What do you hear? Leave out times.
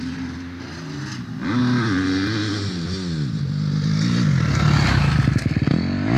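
Motocross dirt bike engines revving up and dropping back over and over as they ride the track, the pitch climbing and falling with each run through the gears.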